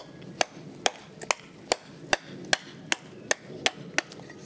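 A Cold Steel Survivalist large drop-forged knife chopping dry, hard wood with about a dozen quick, even strikes, roughly two and a half per second.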